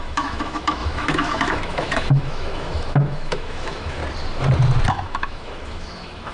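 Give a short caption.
Hand tools and metal engine parts clicking and tapping as someone works by hand in a car's engine bay.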